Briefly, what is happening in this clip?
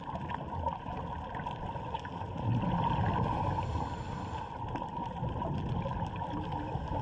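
Scuba breathing heard underwater: divers' regulators releasing exhaled bubbles that gurgle and rumble in swells.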